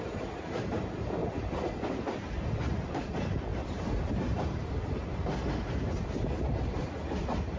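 Sagano sightseeing trolley train running, heard from its open-sided car: a steady rumble of steel wheels on the rails with frequent clicks and knocks from the track.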